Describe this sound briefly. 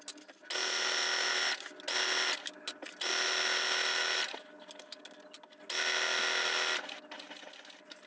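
Baby Lock sewing machine stitching through fabric in six short runs, starting and stopping.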